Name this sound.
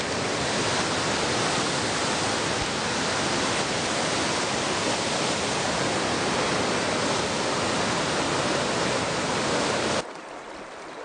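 rushing noise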